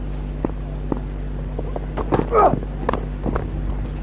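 Stump-microphone sound of a cricket delivery: a few soft clicks, a short falling call about halfway through, and a sharp crack of bat on ball about three seconds in, a shot that runs away for four.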